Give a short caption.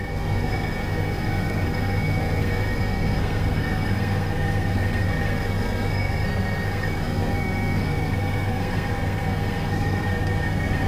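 Steady aircraft engine drone heard from inside the cabin, a constant rushing noise with several unchanging tones.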